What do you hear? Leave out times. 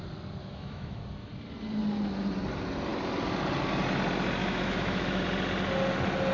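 John Deere 2038R compact tractor's diesel engine running as the tractor moves past with its front loader.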